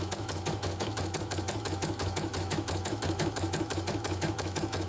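CNY embroidery machine stitching a design: a fast, even clatter of needle strokes, about eight a second, over a steady motor hum. It is a test stitch-out after servicing, running smoothly without thread breaks.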